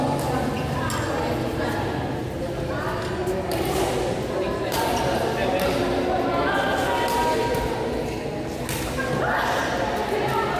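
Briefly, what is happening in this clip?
Badminton rally.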